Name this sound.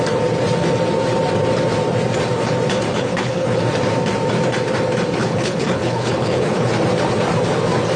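hammer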